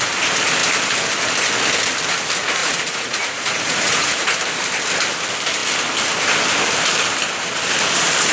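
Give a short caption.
Heavy rain mixed with hail pelting a flooded paved driveway and nearby shrubs: a dense, steady hiss of drops on water, with a few sharper taps now and then.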